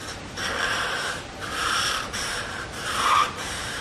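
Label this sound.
marker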